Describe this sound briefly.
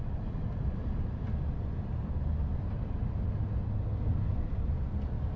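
MAN TGX 440 truck's inline-six diesel engine running steadily under way, with tyre and road noise, heard from inside the cab. A low rumble dominates.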